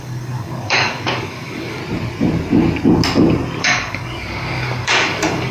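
Pieces of a skull model being handled and set down on a wooden tabletop: about five light knocks and taps, with soft handling noise between them.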